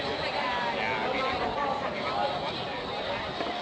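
Indistinct voices of people talking, a steady mix of chatter.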